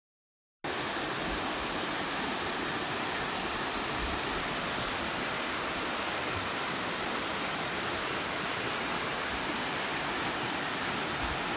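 Waterfall cascading down a rock face: a steady, even rush of falling water that cuts in abruptly about half a second in.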